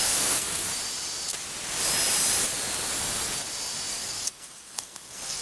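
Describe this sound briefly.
Woodland Mills portable band sawmill running as its band blade cuts through a cedar log.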